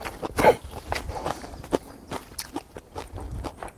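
Irregular light clicks and rustles: a puppy padding away over dry fallen leaves while chopsticks tap on a plate, with one brief louder sound just under a second in.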